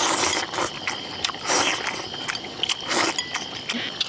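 A person slurping wide noodles from a bowl: three slurps about a second and a half apart, with light clicks of chopsticks on the bowl. Crickets chirp steadily underneath.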